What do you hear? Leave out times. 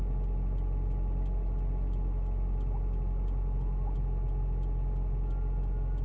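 Steady low engine and road drone heard from inside a car's cabin.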